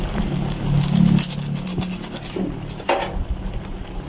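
Pot of chicken, carrots and potatoes simmering in water, a light bubbling patter with fine crackling ticks that thin out after about two and a half seconds. One sharp click comes about three seconds in.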